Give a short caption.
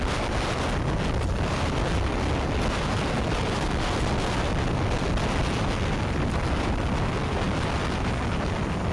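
Loud, steady wind rushing over the microphone of a longboarder riding fast downhill, with the rumble of skateboard wheels rolling on tarmac underneath.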